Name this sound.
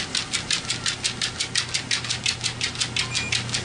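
treadmill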